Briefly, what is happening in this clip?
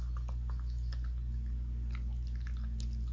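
Small older dog, with several teeth pulled, chewing and lapping fresh food from a stainless steel bowl: irregular wet clicks and smacks. A steady low hum runs underneath.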